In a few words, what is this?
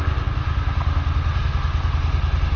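motorcycle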